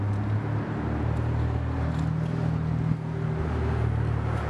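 Low, steady drone of a motor vehicle engine running nearby, loud throughout.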